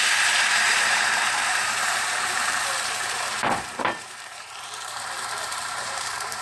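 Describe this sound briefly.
Beaten egg and milk poured into a hot frying pan, with a sudden loud sizzle that slowly dies down as the mixture spreads.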